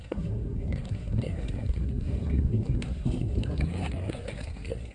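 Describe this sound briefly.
Kayak paddling: a double-bladed paddle dipping and splashing stroke after stroke as a sea kayak moves through the water, heard as uneven low, rushing noise with short splashy ticks.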